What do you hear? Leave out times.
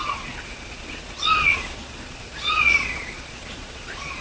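Young bottle-fed kitten mewing.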